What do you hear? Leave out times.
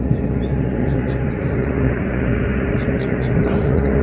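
Steady outdoor background hum carrying a faint steady tone.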